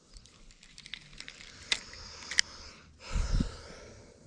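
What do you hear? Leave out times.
Handling noise from hands and a shirt sleeve close to the camera: scattered sharp clicks and rustling.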